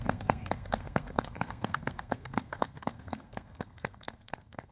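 Scattered applause from spectators: irregular single hand claps, several a second, growing fainter until the sound fades out.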